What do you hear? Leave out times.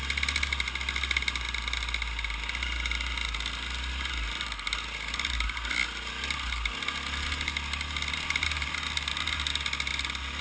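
Dirt bike engine running steadily at low trail speed, with a heavy low wind rumble on the bike-mounted microphone that comes and goes.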